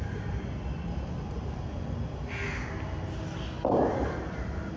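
A short harsh call, then about a second later a single sharp knock of a cricket bat that rings briefly in the hall, over a steady low hum.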